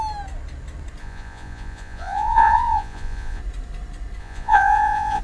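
Scottish Fold cat meowing three times, about two and a half seconds apart; the middle meow rises and then falls in pitch. A low rumble runs underneath.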